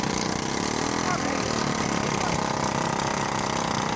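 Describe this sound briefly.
Several riding lawn mower engines idling together, the nearest loud from the driver's seat.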